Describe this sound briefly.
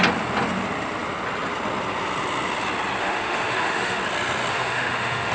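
Diesel engine of a Komatsu PC120-5 hydraulic excavator running steadily, labouring in repeated surges under hydraulic load as it works. A few sharp clanks come through during the surges.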